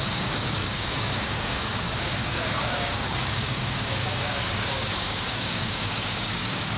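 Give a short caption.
Steady outdoor noise: a low even hum under a constant hiss.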